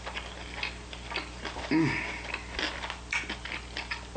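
Close-up mouth sounds of a person chewing food, with a short hum falling in pitch about two seconds in and a single sharp click a little after three seconds.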